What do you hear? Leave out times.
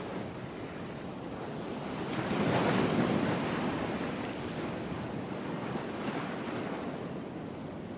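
Sea surf breaking and washing around a rock.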